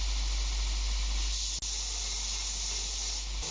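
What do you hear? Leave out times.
Belt grinder running with a steady loud hiss as the wooden handle of a cleaver is sanded against the belt.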